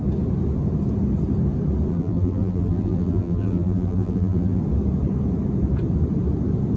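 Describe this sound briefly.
Airliner cabin noise in flight: a loud, steady low rumble.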